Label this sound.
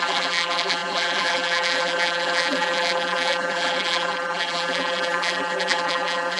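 heat gun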